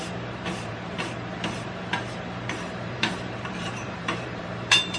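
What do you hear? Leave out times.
Metal spatulas and a spoon clicking and tapping on the steel cold plate of a rolled ice cream machine, over a steady low hum from the machine.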